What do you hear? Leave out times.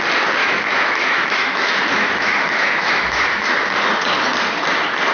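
Audience applauding steadily.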